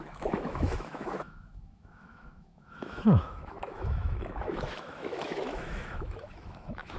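A person wading through shallow pond water, the water sloshing and splashing with the steps. About three seconds in comes one short, loud sound that slides down in pitch.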